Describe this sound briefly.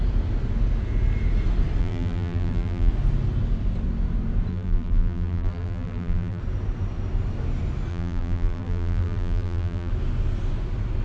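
Road traffic: a steady low rumble of vehicle engines and tyres.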